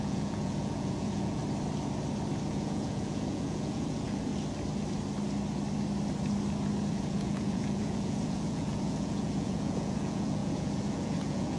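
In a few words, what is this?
machine hum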